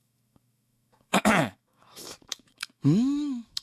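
Close-miked eating of noodles: a loud slurp about one and a half seconds in, then wet chewing clicks. Near the end comes a satisfied hummed 'mmm' that rises and falls in pitch.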